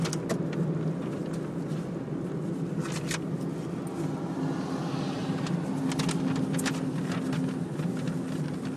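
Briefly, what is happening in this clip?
Suzuki Celerio's cabin noise while driving.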